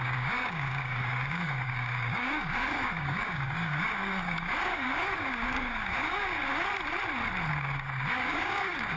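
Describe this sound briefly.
Two-stroke engine of a large-scale RC off-road buggy, heard from the car itself, revving up and dropping back over and over as it is driven hard on dirt, with a steady rush of tyre, gravel and wind noise underneath.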